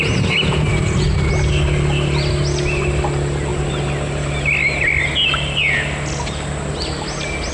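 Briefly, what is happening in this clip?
Birds chirping in short, quick calls repeated throughout, over the steady rush of a small flowing stream.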